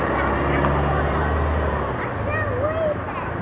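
Mercedes-Benz O530 Citaro city bus's diesel engine pulling away from a stop, its low steady hum dropping off about one and a half seconds in as the bus moves away. People's voices are heard over it.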